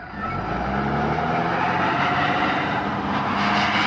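Large truck engine revving up about half a second in, then running steadily at high revs under load as the truck pushes its wheels through deep mud.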